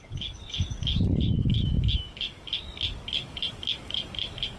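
A small animal's call: short high chirps repeated about five times a second, quickening in the second half. About half a second in, a low rumble is the loudest sound.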